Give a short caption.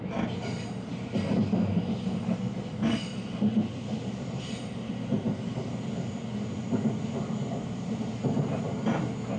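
Inside a JR West limited express electric train as it pulls away and gathers speed.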